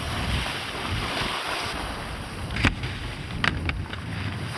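Wind rushing over the microphone and skis hissing over snow while skiing. There is a sharp knock near the middle and two more about a second later.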